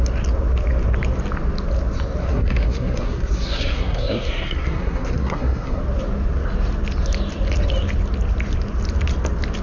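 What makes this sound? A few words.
cat eating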